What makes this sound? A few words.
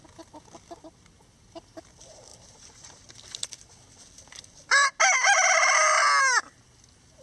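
rooster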